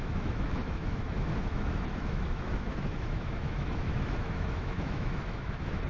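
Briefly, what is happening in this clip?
Motorcycle cruising at motorway speed: a steady rush of wind on the helmet-mounted microphone over the engine's drone and tyre noise.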